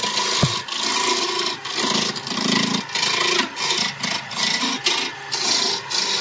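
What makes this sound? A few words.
wood lathe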